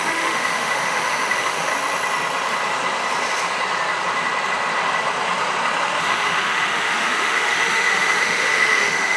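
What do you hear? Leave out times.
Radio-controlled model tipper truck driving slowly, a steady high motor-and-gearbox whine over a constant background din.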